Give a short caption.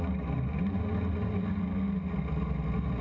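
Hexacopter's six BP Hobbies brushless motors spinning 12x3.8 props, heard from the onboard camera as a loud, steady buzzing drone. Its pitch wavers up and down as the motor speeds change.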